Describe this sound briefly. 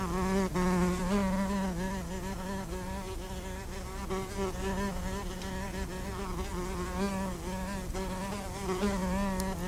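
Many wasps buzzing together inside a plastic-bottle wasp trap, a dense, steady hum that wavers in pitch as the trapped wasps beat their wings.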